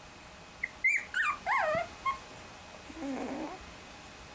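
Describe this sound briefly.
Shiba Inu puppies about three weeks old squeaking.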